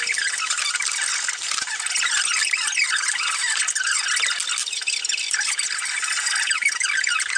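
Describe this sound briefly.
Power saw with a narrow blade cutting white plastic channel-letter strip.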